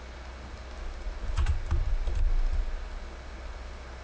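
Computer keyboard keys clicking: a short run of about five clicks with dull thumps, from about one and a half to nearly three seconds in.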